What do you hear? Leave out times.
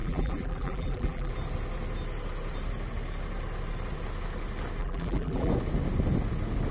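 Diesel engine of a 60-ton rough-terrain crane running as the crane drives slowly past.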